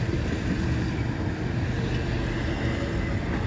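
Freight cars of a long mixed freight train (autoracks and covered hoppers) rolling past close by: a loud, steady rumble of steel wheels on the rails.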